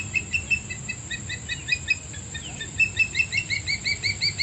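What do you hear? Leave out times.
Osprey calling: two runs of rapid, high, whistled chirps.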